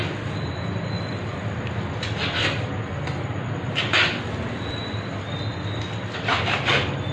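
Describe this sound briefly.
Kitchen knife cutting boneless chicken.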